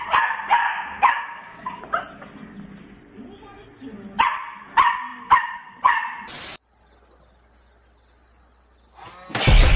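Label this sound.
dog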